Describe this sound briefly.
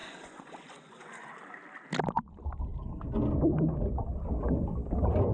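Splashing water at the surface.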